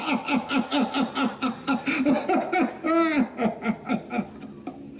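A man's loud, theatrical mocking laugh: a fast, even run of 'ha-ha' pulses, about five a second, with a drawn-out wavering note a little after three seconds in before it dies down.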